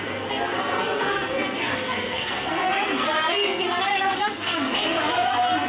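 Many schoolgirls' voices chattering and calling out at once: a steady hubbub of children's talk with no single voice standing out.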